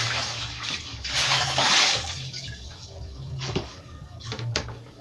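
Water poured from a plastic basin into another plastic basin, a loud splashing rush that dies away about two seconds in. A few light knocks follow.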